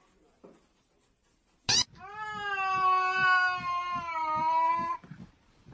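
Cat yowling: one long, steady, drawn-out call lasting about three seconds, then a second call starting near the end. A sharp click comes just before the first call.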